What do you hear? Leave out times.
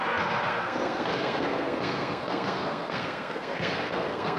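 A basketball being dribbled and players running on a gym floor: a steady string of thuds and knocks, with indistinct voices in the background.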